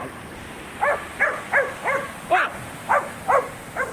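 Small dog barking in short, high yaps, about seven in four seconds, several in quick succession in the middle, ignoring its owner's calls to be quiet.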